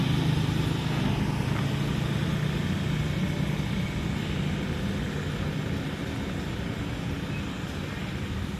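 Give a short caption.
A motor vehicle's engine hum, steady and slowly fading away, over a constant wash of outdoor noise.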